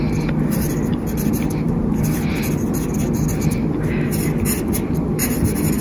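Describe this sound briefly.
Pencil writing on paper, scratching in short, uneven strokes as words are written out.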